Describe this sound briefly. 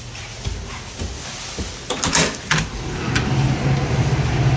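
Footsteps on stairs.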